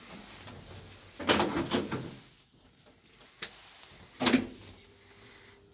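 Elevator car's automatic sliding doors closing: two loud knocking, rattling sounds, a short button click between them, then a faint steady hum once the doors are shut.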